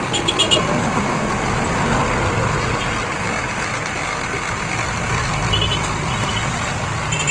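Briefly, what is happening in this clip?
Steady low background rumble with a few short, light clicks as small parts are handled while the player module is fitted into the speaker panel.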